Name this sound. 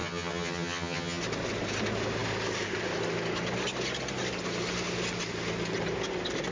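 vehicle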